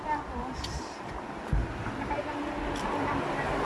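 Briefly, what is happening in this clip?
Street ambience on a wet road: a vehicle passes.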